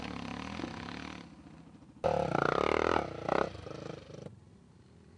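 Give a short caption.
Off-road dirt bike engines revving and riding by in a string of short clips, the sound jumping abruptly at the cuts.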